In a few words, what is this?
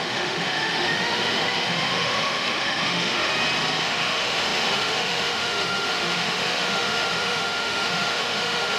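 lathe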